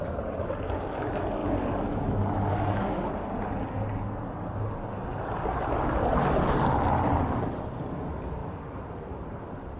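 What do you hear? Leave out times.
Street traffic passing close by: two vehicles in turn swell and fade.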